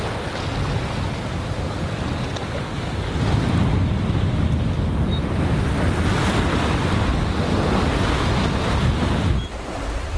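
Wind buffeting the microphone over the rush and splash of water along a sailboat's hull, moving at about seven knots in a stiff breeze. The noise is loud and steady, then drops off suddenly about nine seconds in.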